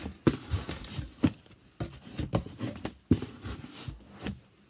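Vinyl records in their sleeves being lifted and shuffled in a cardboard box: an irregular run of sharp knocks and clicks with rustling between them, dying away near the end.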